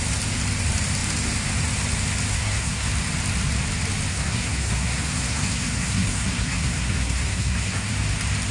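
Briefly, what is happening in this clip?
Kato N scale model trains running on the track: a steady whir of small motors and rolling wheels over a steady low hum.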